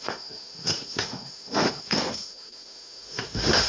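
Cats pouncing on a pillow and bedding: a string of irregular rustles and soft knocks, the heaviest thump near the end as a cat crashes into the pillow.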